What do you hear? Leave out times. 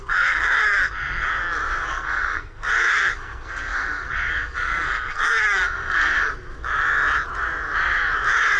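Several rooks cawing at once.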